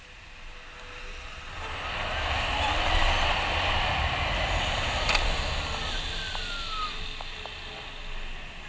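Zero SR electric motorcycle pulling away from a stop: wind rush on the microphone and tyre noise build as it gets up to speed, then ease as it slows. A faint electric-motor whine rises as it accelerates and falls as it slows, and there is a single sharp click about halfway through.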